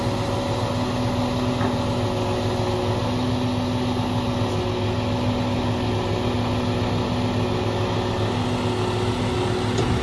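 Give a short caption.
Scania G450 truck's straight-six diesel engine running steadily while it drives the hydraulics of its Palfinger loader crane as the boom is lowered and extended.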